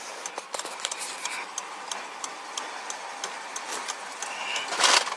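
Light ticking and clicking over a low hiss inside a stopped car, with a louder rustle about four and a half seconds in.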